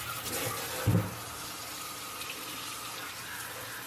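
Kitchen tap running in a steady stream onto apples in a stainless steel sink, with a single dull thump about a second in.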